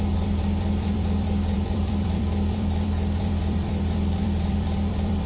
A sound of a faulty water pumper operating, recorded in a bathroom of a rented apartment. Equalized a bit in an attempt to decrease the background noise level.